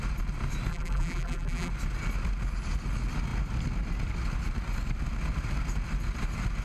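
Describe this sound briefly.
Harley-Davidson Road Glide's V-twin engine running at a steady cruise, heard through heavy wind rumble on the bike-mounted camera's microphone.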